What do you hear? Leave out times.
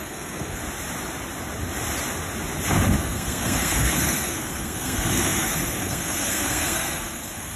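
Heavy waves surging in and crashing against the foot of a layered rock cliff, sending up spray: a continuous rushing of churning water.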